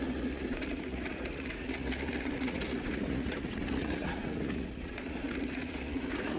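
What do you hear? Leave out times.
Mountain bike riding fast down a dirt trail: continuous tyre roar on loose ground with the chain and frame rattling over roots and bumps, and the rear freehub buzzing as the bike coasts.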